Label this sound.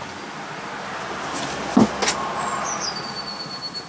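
puppy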